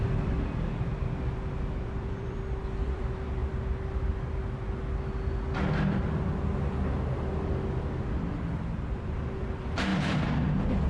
La Motte-Servolex, France - Passerelle
Passerelle cycliste de l'Avenue verte traversant la Leysse, en face un pont routier à grande circulation. ZoomH4npro posé sur une rambarde .